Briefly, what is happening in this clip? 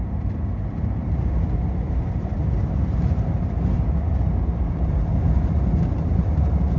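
A motor vehicle running steadily with a low engine rumble.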